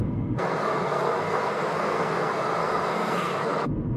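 Steady in-car engine and road rumble. About half a second in it is abruptly replaced by a loud, even hiss with no low rumble under it, and the hiss cuts off just as suddenly shortly before the end.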